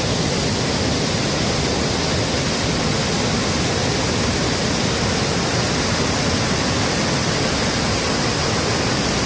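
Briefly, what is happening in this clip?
Steady rushing of river water, an even, unbroken noise with no change in level.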